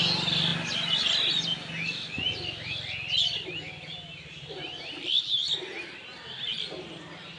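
Many small birds chirping and calling at once, a busy chorus of short, quick chirps.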